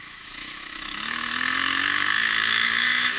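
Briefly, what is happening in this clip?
Dirt bike engine running under load over rough ground.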